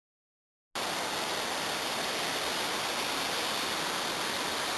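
Dead silence for about a second, then the steady rush of whitewater river rapids cuts in suddenly.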